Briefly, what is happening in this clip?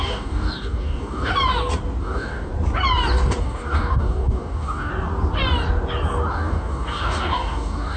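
Crows cawing over and over, several birds calling at different distances, over a low steady rumble.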